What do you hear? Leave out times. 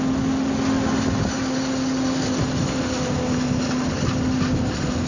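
Heavy diesel engines of a Claas Jaguar forage harvester and a Fendt 724 tractor running steadily while chopping maize, with a dense hiss of crop over the engine drone.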